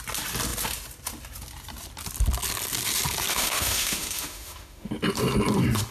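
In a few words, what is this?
plastic wrap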